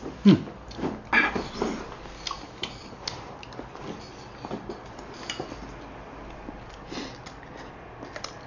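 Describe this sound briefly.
Chopsticks and a spoon clinking against glass bowls and a ceramic clay pot while eating: scattered short clicks, a few of them louder.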